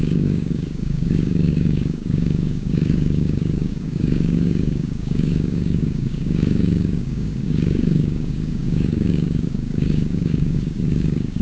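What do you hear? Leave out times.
Domestic cat purring close to the microphone: a steady low rumble that swells and eases in a regular rhythm.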